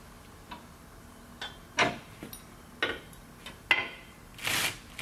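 Steel hitch mount and frame of a truck spreader being handled: about five sharp metal clicks and knocks, two of them loud, then a rasping scrape of metal sliding on metal through the last second and a half as the mount is slid into position.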